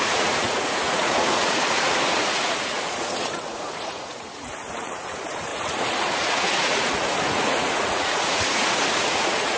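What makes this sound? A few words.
ocean waves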